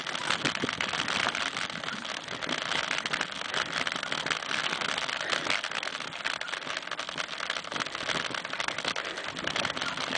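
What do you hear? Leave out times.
Mountain bike rolling along a dirt singletrack: a steady crunch of tyres over dry leaves and grit, with frequent clicks and rattles from the bike over the bumps.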